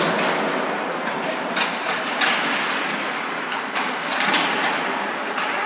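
Ice hockey play on a rink: a continuous hiss of skate blades scraping the ice, with occasional sharp clacks of sticks and puck.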